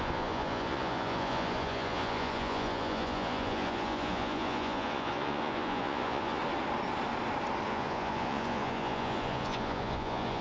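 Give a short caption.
Steady, loud vehicle noise: heavy traffic rumble with engines and tyres, holding at an even level throughout.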